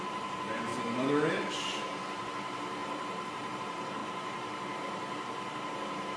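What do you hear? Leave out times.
Vertical milling machine spindle running with a steady high whine while a center drill spot-drills a row of holes in steel.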